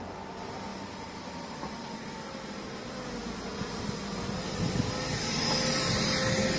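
A motor vehicle on the street, its engine and tyre noise growing steadily louder through the second half as it approaches and passes.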